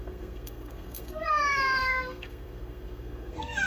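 Domestic cat meowing: one call about a second long, falling slightly in pitch, then a second meow starting near the end.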